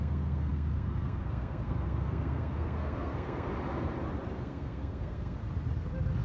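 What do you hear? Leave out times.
Steady outdoor ambience: an even low rumble with a faint hiss over it, like distant traffic, with no clear single event.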